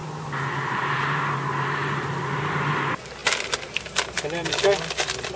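Mountain bikes rolling over a gravel desert track, a steady hiss of tyres on loose ground over a low hum. Near the middle it switches abruptly to a clatter of sharp clicks and knocks from bikes and gear being handled, with voices coming in at the end.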